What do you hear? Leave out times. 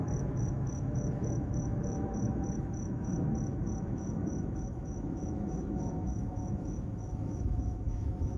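Low, steady rumble of a Boeing 747-8's four jet engines passing high overhead.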